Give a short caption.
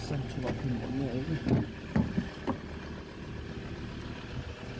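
Ford Ranger 3.2 TDCi five-cylinder diesel engine idling steadily.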